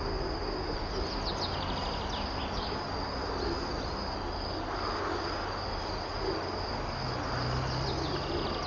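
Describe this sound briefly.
Outdoor field-recording ambience with a steady background hum.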